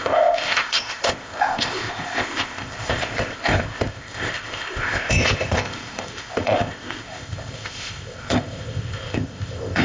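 Irregular metallic clicks and knocks from a Ford Transit Mk6 rear drum brake being worked on by hand: the brake drum comes off the hub, then the brake shoes and their spring hardware are handled with pliers.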